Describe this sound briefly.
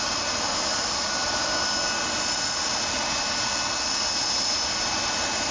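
Jet aircraft engines running on the airfield: a steady rushing noise with several high whining tones.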